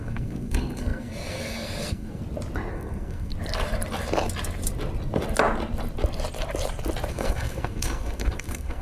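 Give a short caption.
Two people chewing mouthfuls of rice and beef innards curry eaten by hand, with many irregular clicks of lips and mouth.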